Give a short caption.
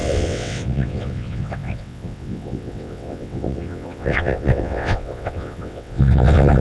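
An underwater diver's breathing through a regulator.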